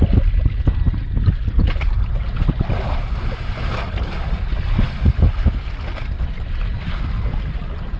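Wind buffeting the microphone, with water lapping against the boat's hull and irregular low thumps.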